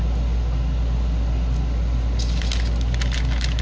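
A steady low hum runs throughout. About halfway in, a run of light crackles starts as a strip of alcohol-ink-coloured clear plastic tape is handled and flexed.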